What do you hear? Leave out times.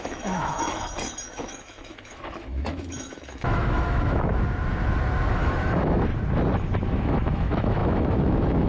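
Gravel bike speeding downhill: its wide 650b Maxxis tyres rattle over a rocky dirt trail while wind rushes over the microphone.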